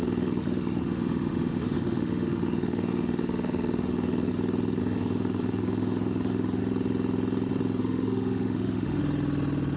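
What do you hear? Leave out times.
Harley-Davidson Sportster 1200 air-cooled V-twin running under way at low speed.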